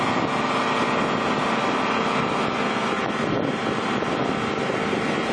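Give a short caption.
Engine-driven water pumps running steadily, a constant droning hum as they pump water into an Aqua Dam water-filled cofferdam.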